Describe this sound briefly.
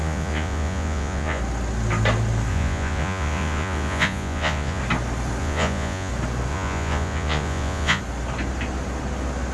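Case N Series backhoe loader's diesel engine running steadily under load while the backhoe digs, with scattered clanks and knocks from the bucket and stones.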